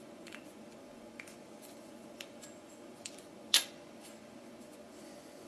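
Scattered light clicks of small objects being handled, with one sharp click about three and a half seconds in, over a steady low hum.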